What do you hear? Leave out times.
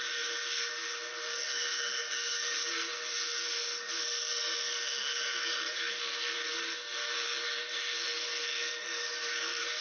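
Scroll saw running, its blade cutting wood along a gear-toothed wheel pattern: a steady motor hum with the hiss of the blade in the cut.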